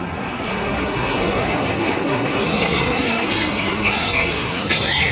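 Gentle sea surf washing on a sandy beach, with small birds chirping several times in the second half.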